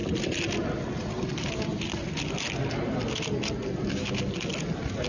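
A 4x4 speed cube being turned fast by hand: its plastic layers click and clack in quick, irregular runs.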